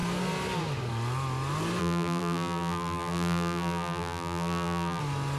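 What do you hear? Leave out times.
Side-by-side UTV engine running hard and loud, its pitch held steady for long stretches and swinging as the throttle is worked.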